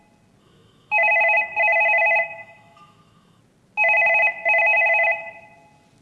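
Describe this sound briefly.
A telephone ringing in a double-ring pattern.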